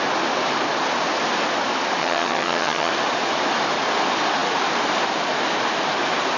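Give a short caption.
The Saale river in flood, fast brown water rushing and churning over a weir: a steady, loud rush of water with no let-up.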